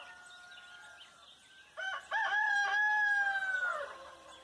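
A rooster crowing once, about two seconds in: a few short rising notes, then a long held note that falls away at the end. Small birds chirp faintly behind it.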